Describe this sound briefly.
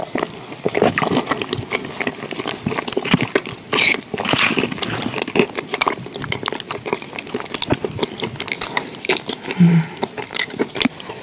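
Close-miked mouth sounds of eating thick cream by the spoonful: wet, sticky lip smacks and clicks, coming irregularly.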